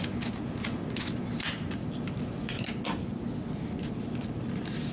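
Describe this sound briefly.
Paper rustling and crinkling in irregular bursts.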